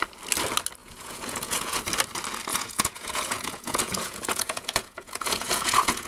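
Clear plastic packaging bag crinkling and rustling as it is handled, with a few sharp clicks among the crackle.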